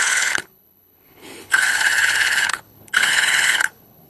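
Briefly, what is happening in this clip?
Milwaukee M18 Fuel One-Key impact driver hammering on a lug nut through a long impact socket, in three separate bursts.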